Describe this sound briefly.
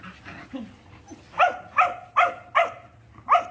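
Dog barking at play.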